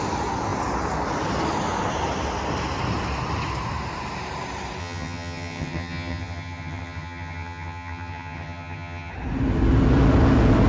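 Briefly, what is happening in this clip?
Traffic passing on a road nearby.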